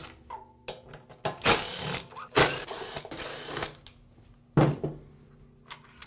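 A screwdriver backing screws out of a chop saw's plastic handle housing: several sharp clicks and knocks of metal on plastic, with rattling in between.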